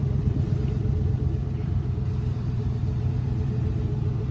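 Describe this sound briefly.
Chevrolet 5.3-litre V8 idling through a Carven Competitor exhaust just after a cold start, a steady deep rumble that gradually gets quieter as the idle settles.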